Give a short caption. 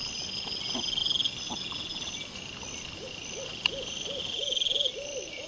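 Night insects calling.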